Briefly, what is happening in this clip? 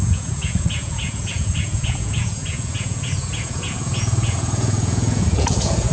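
Outdoor daytime ambience.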